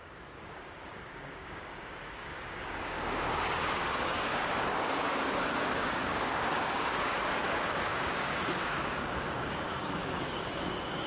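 Narrow-gauge Mallet tank steam locomotive 11sm working a train, its exhaust a rushing noise that grows much louder about two and a half seconds in as it draws near, then swells up and down.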